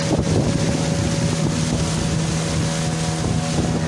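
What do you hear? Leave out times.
A boat motor running steadily at speed on a wooden dugout canoe. Water rushes and splashes along the hull, and wind buffets the microphone.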